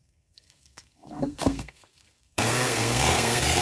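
A few knocks and rustles, then a Stihl 070 two-stroke chainsaw cuts in abruptly about two-thirds of the way in and runs loud, its engine speed rising and falling over and over.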